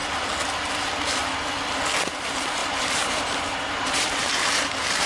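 Lint-free paper towel crinkling and rustling in gloved hands as it is twisted and packed down into a threaded bolt hole in a cast-iron engine block, with a sharp click about one and a half seconds in, over a steady background hum.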